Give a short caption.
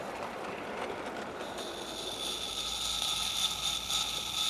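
Wagons of a G-scale garden train rolling over the rails behind a Roundhouse Fowler live-steam model locomotive.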